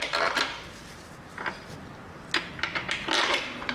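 Clicking and clattering of hard engine parts and hardware being handled and fitted during engine assembly, in a few short irregular bursts.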